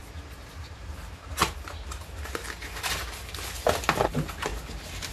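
Small cardboard box being handled and opened: scattered sharp clicks and short rustles of the packaging, a cluster of them a little past the middle, over a steady low hum.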